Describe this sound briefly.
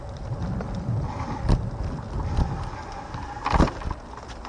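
Bicycle ridden along a tarmac path: steady tyre and road rumble.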